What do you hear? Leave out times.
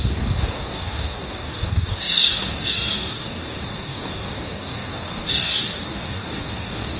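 A steady high insect drone runs throughout.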